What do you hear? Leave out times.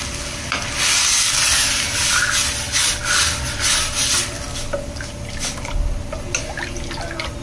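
Gram-flour kadhi batter poured into hot oil in a stainless-steel kadai.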